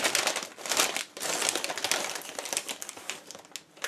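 Plastic snack bag crinkling as it is pulled open and a hand reaches inside: a dense crackle, loudest in the first half and thinning out toward the end.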